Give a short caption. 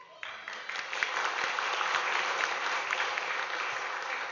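Audience applauding.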